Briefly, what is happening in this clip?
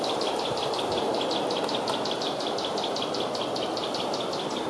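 Great spotted woodpecker pecking at a pinecone wedged in bark.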